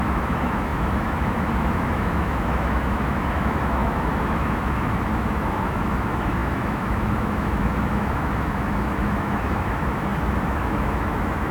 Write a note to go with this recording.
Several trains passing, slight editing: shortened, [Hi-MD-recorder Sony MZ-NH900, Beyerdynamic MCE 82]